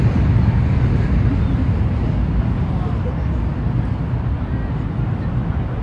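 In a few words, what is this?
rumble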